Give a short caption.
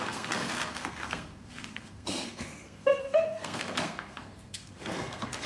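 A reusable plastic shopping bag rustling and scraping over a wooden parquet floor as a puppy tugs it by its handle, in scratchy, uneven bursts. A few short, high vocal sounds come through in between.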